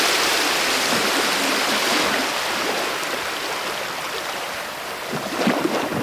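Water ambience: an even watery rush that fades a little, with a few louder splashy sounds about five and a half seconds in.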